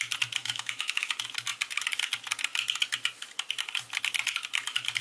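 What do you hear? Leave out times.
Continuous touch-typing on a 40% Minivan Low Writer mechanical keyboard with Kailh Box Brown tactile switches in a 3 mm bamboo plate: rapid, overlapping keystroke clacks.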